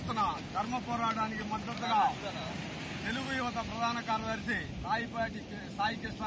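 A man's voice speaking loudly in short phrases, rising and breaking off every second or so, over a steady background noise.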